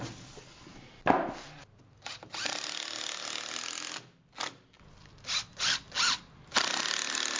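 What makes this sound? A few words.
cordless drill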